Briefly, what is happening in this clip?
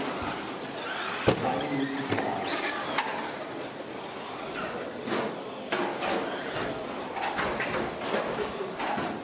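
A pack of RC short course trucks racing, their running drowned in a steady dense noise. Several sharp knocks stand out as trucks land jumps and hit the track.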